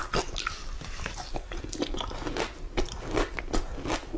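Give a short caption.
Soft green barley ice balls being bitten and chewed, close to a clip-on microphone.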